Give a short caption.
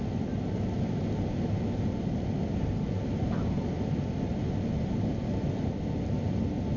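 Cessna 172's piston engine and propeller running steadily in cruise flight, heard from inside the cabin as an even, low drone.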